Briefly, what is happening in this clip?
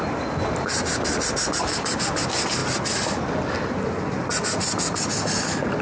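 Cat eating meat chunks from a plastic tub.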